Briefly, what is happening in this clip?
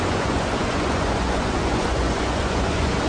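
Steady rushing noise of wind in the forest.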